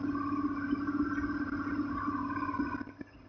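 Marker pen squeaking faintly across a whiteboard as a row of numbers is written, stopping about three seconds in.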